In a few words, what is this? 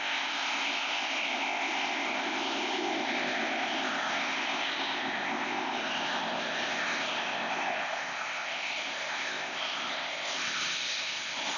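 jet engine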